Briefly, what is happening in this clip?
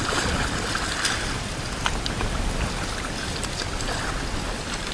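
Kayak paddle strokes.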